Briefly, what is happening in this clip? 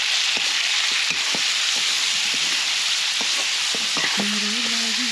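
Pork pieces coated in spice mix sizzling in hot oil in a black iron karahi, with a steady frying hiss. A wooden spatula stirs them, scraping and knocking against the pan again and again.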